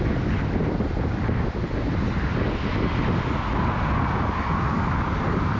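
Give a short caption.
Wind buffeting an action camera's microphone on a moving bicycle, mixed with road and traffic noise.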